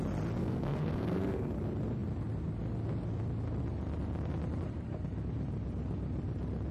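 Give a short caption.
Motorcycle engine running at low speed.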